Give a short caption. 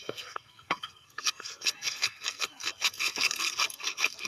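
Large knife blade shaving down the edge of a wooden board: a fast run of short scraping strokes, with brief pauses between runs.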